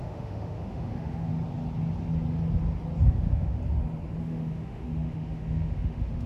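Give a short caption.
A steady engine hum over a low rumble, with wind buffeting the microphone now and then.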